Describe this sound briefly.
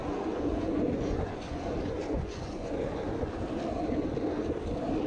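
Steady rumble of wheels rolling fast over a smooth asphalt pump track, with wind buffeting the microphone.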